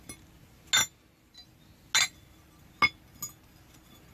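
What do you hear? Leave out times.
Parts of a rusty ball bearing clinking and knocking against a steel anvil as they are handled: a dozen or so sharp, spaced-out metallic clinks.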